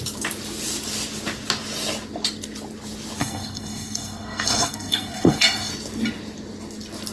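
Eating utensils clinking against stainless steel and ceramic bowls during a meal: scattered light clicks and taps, with two sharper clinks about five and a half seconds in, the second ringing briefly.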